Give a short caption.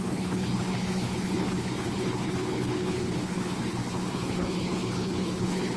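Sonalika 750 tractor's diesel engine running steadily under load, driving a PTO-powered straw reaper that is cutting and gathering stubble into straw. The machine gives a loud, steady drone with a constant hum.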